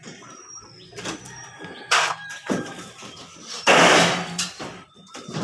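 Gypsum board being handled and fitted against its frame: a few irregular knocks and scrapes, the loudest and longest about four seconds in.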